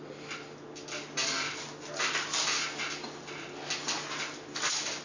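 A man's forceful, hissing breaths, a burst every second or so, from the effort of hanging upside-down crunches, over a steady low hum.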